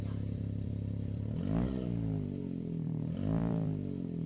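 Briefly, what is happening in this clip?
Exhaust of a Perodua Viva running a Daihatsu Mira Avy turbo engine through a Jasma FGK muffler: a steady, bassy idle broken by four quick throttle blips in two pairs, each revving up and dropping straight back to idle.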